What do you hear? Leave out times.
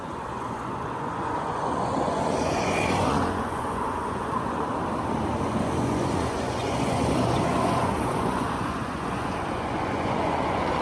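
Roadside town traffic: cars, motorcycle taxis and trucks driving past on a paved road, a continuous mix of engine and tyre noise that swells and eases as vehicles pass close.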